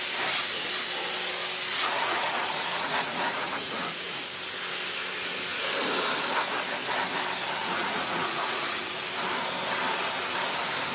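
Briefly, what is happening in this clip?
Pressure washer running, its pump motor humming steadily under the hiss of the high-pressure water jet spraying mud off a car's wheel and tyre.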